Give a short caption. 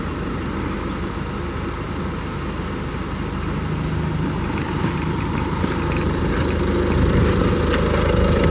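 City street ambience.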